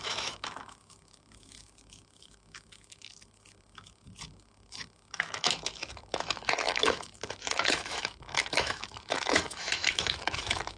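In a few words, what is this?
plastic tray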